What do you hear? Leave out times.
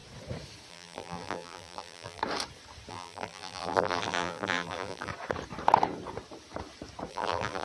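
Irregular rustling and scuffing in straw bedding as a fox moves about, with scattered sharp clicks and soft knocks.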